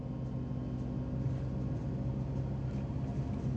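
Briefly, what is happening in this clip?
MAZ-203 city bus in motion, heard from inside the passenger cabin: the diesel engine runs with a steady hum over road noise, and the body gives occasional clicks and rattles.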